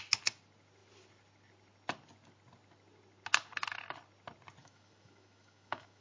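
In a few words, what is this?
lock springs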